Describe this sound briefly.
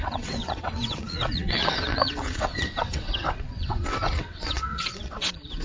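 Free-range chickens clucking as they forage.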